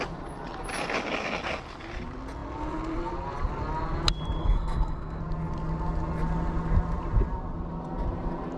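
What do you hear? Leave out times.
Electric bike motor whining while riding, its pitch rising and falling gently with speed, over heavy wind rumble on the microphone.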